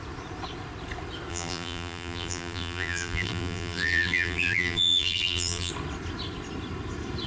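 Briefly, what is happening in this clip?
Birds chirping in short bursts of quick rising and falling notes.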